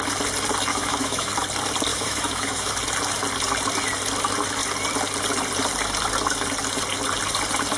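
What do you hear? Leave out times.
Steady, continuous noise of running water, an even rushing trickle with no breaks.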